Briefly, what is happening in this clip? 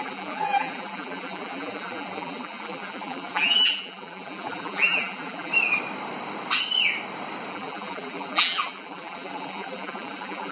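Five-month-old pet Alexandrine parakeet giving a string of short whistles and calls, many sliding up or down in pitch.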